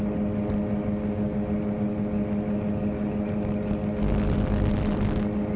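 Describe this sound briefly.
Twinstar RC plane's twin electric motors and propellers running at cruise.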